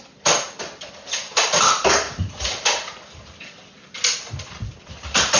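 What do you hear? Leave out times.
Children shouting and squealing during a Nerf dart battle, with a scatter of sharp clicks and knocks from foam-dart blasters firing and darts striking.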